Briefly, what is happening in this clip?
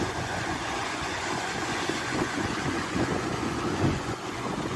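Sea surf washing up a sandy shore in thin sheets of foam, a steady rush of water with wind buffeting the microphone.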